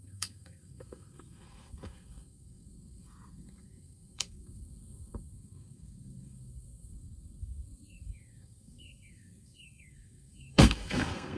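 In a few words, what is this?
rifle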